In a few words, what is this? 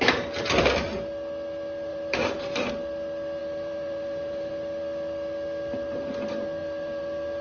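MIG welder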